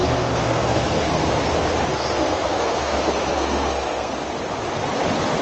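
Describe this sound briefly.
Fast-flowing river running steadily, a continuous rushing hiss of moving water.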